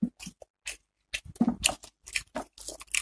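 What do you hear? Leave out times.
Close-up chewing of rice with chicken and fish curry eaten by hand: a dense, irregular run of wet chewing and smacking clicks, mixed with fingers working rice around a steel plate.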